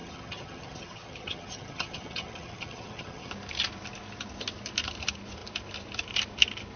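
Small, irregular clicks and ticks of a screwdriver turning out the small screws that hold the battery inside a Bang & Olufsen Beosound Explore speaker, coming more often in the second half. A low steady hum runs underneath.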